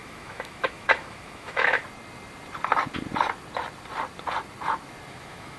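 Plastic clicks and knocks from handling a Lynxx 40 V battery chainsaw's plastic sprocket side cover as its knob is turned and the cover is lifted off. There are a few separate clicks at first, then a busier run of short clicks and rattles in the middle.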